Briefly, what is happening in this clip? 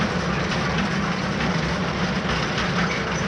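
Haybine mower-conditioner and the tractor pulling it running steadily under load while mowing hay, a continuous heavy mechanical din with a strong low hum and a dense rattle and hiss above it.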